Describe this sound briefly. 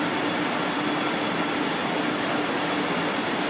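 Atlas TS350 turret slitter rewinder running.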